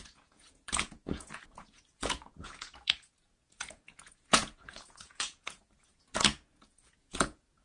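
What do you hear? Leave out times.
Clear slime being stretched and squeezed by hand, giving irregular sticky pops and crackles.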